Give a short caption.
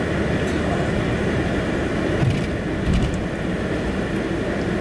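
Steady car cabin rumble while driving.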